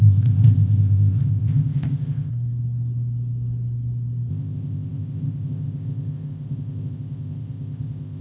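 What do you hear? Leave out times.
Steady low hum with no change in pitch or level.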